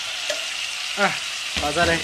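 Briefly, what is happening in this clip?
Pieces of quail meat sizzling in a frying pan as they are stir-fried, turned with a metal spoon.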